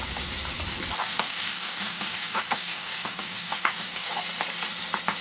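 Minced meat with onion, egg, and pepper and tomato paste sizzling as it fries in a nonstick pan. It is stirred with a spatula that scrapes and clicks against the pan now and then.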